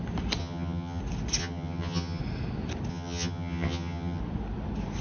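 Hands opening a trading-card pack and handling the cards: scattered short crinkles and clicks of the wrapper and card stock over a faint steady low hum.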